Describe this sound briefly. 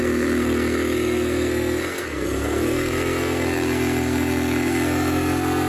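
Sportsman 1000-watt inverter generator's small single-cylinder engine running steadily under the load of an oil-filled space heater.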